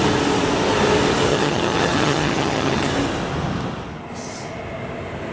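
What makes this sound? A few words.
passenger train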